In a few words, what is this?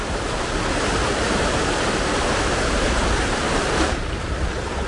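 river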